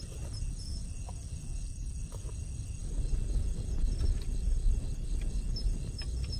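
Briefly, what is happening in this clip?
Insects trilling in a steady, high-pitched night chorus, with a faster pulsing trill slightly lower in pitch, over a low steady rumble.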